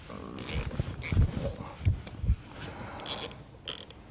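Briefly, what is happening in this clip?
Steel spanners working the nuts on a trailer coupling head's bolts as they are tightened.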